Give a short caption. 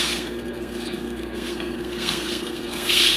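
Offset spatula spreading chocolate buttercream across a cake layer.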